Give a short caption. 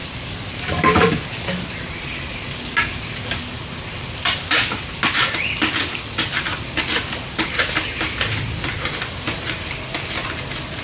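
Machete striking and trimming a green bamboo pole: a long run of sharp, irregular knocks and clacks, some close together, with quieter stretches between.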